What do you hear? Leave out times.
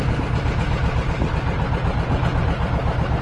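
Fishing boat's engine running steadily at low revs: a constant, slightly pulsing low rumble.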